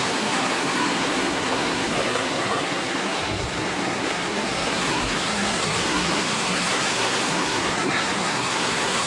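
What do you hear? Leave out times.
Water of a small waterfall and burn cascading over mossy rocks, a steady, unbroken rush.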